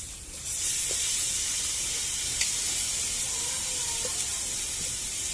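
Marinated chicken pieces sizzling on a grill as more pieces are laid on with tongs. The hiss grows louder about half a second in, with one sharp click from the tongs midway.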